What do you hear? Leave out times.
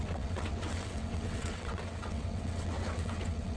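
Cat nosing into a plastic bag and cardboard box, giving scattered brief crinkles and rustles, over a steady low hum.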